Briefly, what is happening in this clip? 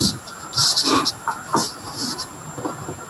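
Pen writing on lined paper.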